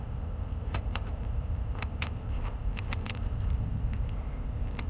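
Scissors snipping through a chicken's flight feathers: a series of sharp, crisp snips at irregular spacing, several in quick pairs, over a steady low rumble.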